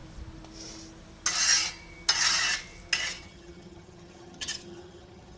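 Three short bursts of harsh scraping from a masonry tool working brick and mortar, about a second in, then a fainter fourth scrape near the end.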